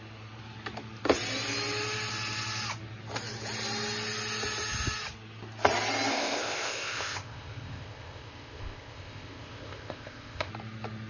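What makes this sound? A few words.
cordless drill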